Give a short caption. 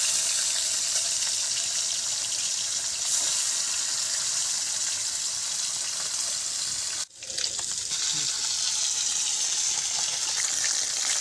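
Small fish frying in hot oil in a kadai.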